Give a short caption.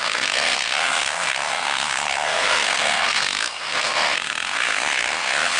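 Motocross bikes' engines revving hard as the riders race through a dirt corner, the pitch rising and falling as they throttle on and off one after another.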